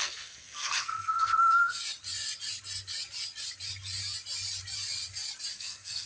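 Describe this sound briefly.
Aerosol spray can of primer hissing in short bursts, several times, with clicks and knocks between bursts.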